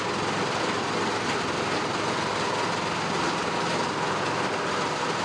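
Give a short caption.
Haybuster IG-11 tub grinder running steadily under load, its 300-hp John Deere six-cylinder diesel engine driving the hammermill while ground material pours off the discharge conveyor.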